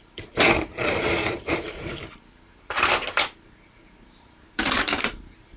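Plastic Halloween chain links clattering against each other and the tabletop as they are pulled apart and set down, in three short bursts of rattling, the first the longest.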